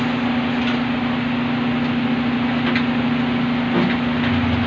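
Steady electrical hum and hiss from the audio gear, with a few faint clicks and knocks of handling cables and plugs.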